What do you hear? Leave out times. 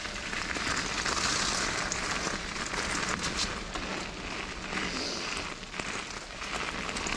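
Mountain bike riding fast down a wet dirt and gravel trail: a steady rush of tyres on the wet ground and wind buffeting the action camera's microphone, with frequent clicks and rattles from the bike over bumps.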